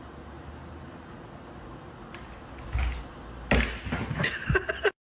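Steady low background hum, then a knock and a quick run of sharp thumps and knocks in the last two seconds as a cat leaps and lands on a wooden floor.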